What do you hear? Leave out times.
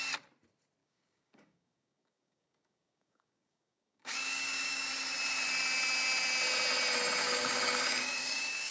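Cordless drill boring angled holes through a marine plywood boat bottom into the transom, its motor whining in a few short trigger bursts.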